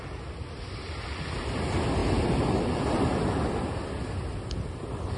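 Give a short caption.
Sea waves washing onto a shore.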